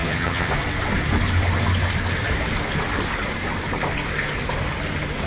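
Waterfall: a steady rush and patter of falling water.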